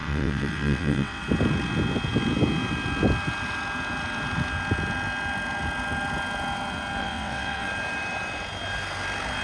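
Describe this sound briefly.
1:6 scale Vario Bo 105 radio-controlled model helicopter hovering close to the ground, its drive and rotors giving a steady high whine over a rushing rotor noise.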